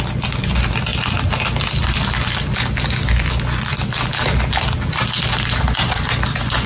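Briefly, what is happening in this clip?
Plastic bag and paper wrapping crinkling and crackling in irregular bursts as hands work a plant loose from its taped-up nursery pot.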